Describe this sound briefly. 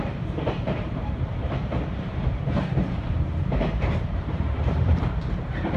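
JR Shikoku 2000 series diesel tilting train running at speed, heard from inside the passenger cabin: a steady low rumble with the wheels clicking irregularly over rail joints.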